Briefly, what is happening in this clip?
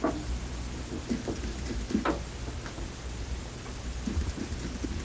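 Fisher belt-drive turntable running with an empty platter: a faint, steady low hum.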